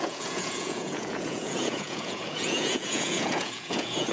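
Radio-controlled monster trucks racing on dirt: a dense whirr of motors, gearboxes and tyres, with sharp knocks as the trucks hit the ramps and land, one right at the start and more around three to four seconds in.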